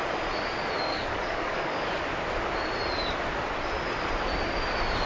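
A bird gives a series of thin, high whistled calls, about six, each under a second and some dropping in pitch at the end. They sit over a steady outdoor rushing hiss of wind and surf.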